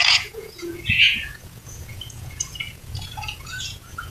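Beaten eggs poured into hot oil in a frying pan give a short hissing sizzle at the start. After that it is mostly quiet, with a few faint, short, high chirps.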